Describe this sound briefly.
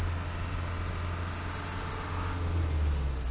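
Car driving at road speed, heard from inside the cabin: a steady low engine drone under tyre and wind noise.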